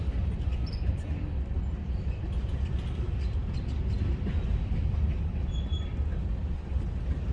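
Freight train of covered grain hopper cars rolling past: a steady low rumble of steel wheels on rail with light clatter. A brief high squeak comes about five and a half seconds in.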